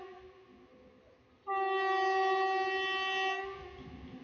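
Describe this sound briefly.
WAG-7 electric locomotive's air horn.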